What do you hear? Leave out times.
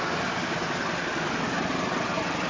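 Diesel-hauled passenger train running into a station: a steady, loud rumble of the locomotive and the coaches' wheels on the rails.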